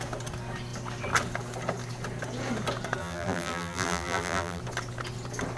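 Pigeons pecking feed pellets from a plastic trough feeder: a rapid, irregular clatter of beak taps and clicks on the pellets and feeder, with a steady low hum underneath.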